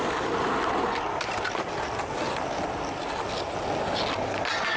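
Skateboard wheels rolling over pavement: a steady rolling noise with a few light clicks.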